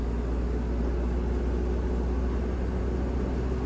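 Inside the cabin of a moving bus: the engine's steady low rumble mixed with road noise, with a faint steady hum above it.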